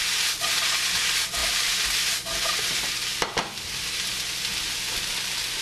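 Chopped cabbage and onion sizzling steadily in hot bacon fat in a skillet while the pan is tossed: four short knocks about a second apart, the last the loudest, then the sizzle carries on by itself.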